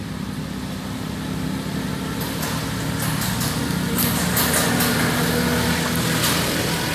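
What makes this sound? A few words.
vehicle engine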